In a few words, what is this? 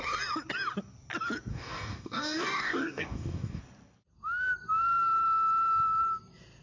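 whistle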